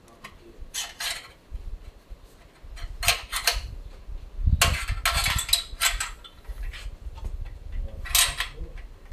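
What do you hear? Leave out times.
Metal tools and parts clinking and clanking in irregular knocks during work on a motorcycle.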